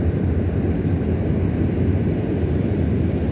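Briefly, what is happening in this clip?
Steady low rumble of wind buffeting the phone's microphone outdoors, unbroken and without rises or pauses.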